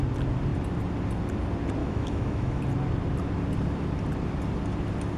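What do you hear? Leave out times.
Steady traffic noise from a busy multi-lane highway, with a few faint clicks.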